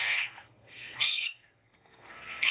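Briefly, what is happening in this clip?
Parrots calling: a string of separate short squawks and chirps.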